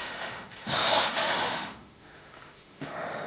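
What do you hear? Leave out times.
Irregular rubbing and scraping as a small rubber-tyred wheel on an old Turfco topdresser is turned by hand on its axle.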